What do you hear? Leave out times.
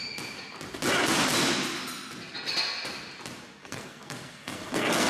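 Boxing gloves striking a hanging heavy bag.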